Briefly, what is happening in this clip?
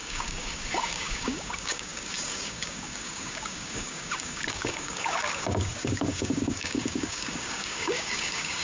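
Kayak paddling: the paddle dipping and splashing in the water.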